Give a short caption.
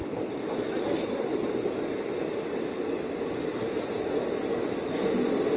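Blue ICF passenger coaches rolling past at speed: a steady wheel-on-rail rumble.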